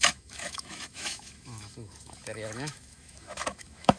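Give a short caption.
Digging in stony dirt with a small hand tool: irregular sharp scrapes and knocks as the tool and pebbles strike, with dirt being scooped into a plastic gold pan.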